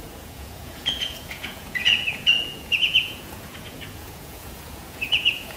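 Ducklings peeping: short high chirps in little clusters from about a second and a half to nearly three and a half seconds in, then a quick pair near the end.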